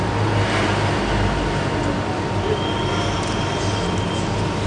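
Steady background rumble and hiss with a constant high-pitched hum, and a second, higher tone for about a second and a half midway.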